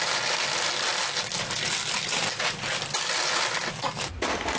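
Plastic snack bags crinkling and rustling as they are rummaged through and handled, a dense crackle that stops about four seconds in.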